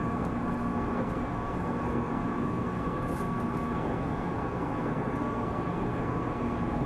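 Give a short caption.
JR 205 series 600 subseries electric train running at a steady speed, heard from inside the passenger car: a constant rumble of wheels on rail with a few held hum tones from the running gear.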